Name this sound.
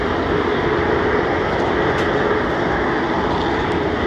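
jet engine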